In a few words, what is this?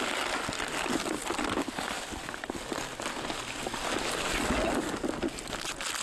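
crinkling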